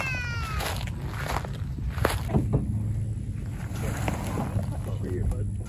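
A high voice trails off with falling pitch in the first second. Then quiet open-air ambience with a low steady hum and scattered faint knocks.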